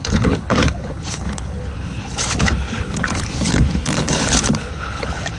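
Half a dozen sharp knocks and bumps against a fishing kayak as a fish is handled aboard, over a low rumble of wind and water.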